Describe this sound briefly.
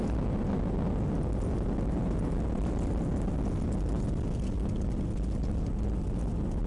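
Steady engine and airflow noise inside a jet airliner's cabin during the final approach and landing.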